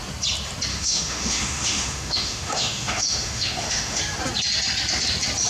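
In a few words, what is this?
bird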